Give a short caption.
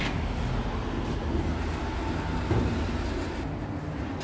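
A metal-framed entrance door's push handle and latch clack open.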